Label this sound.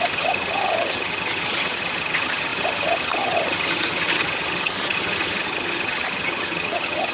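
insects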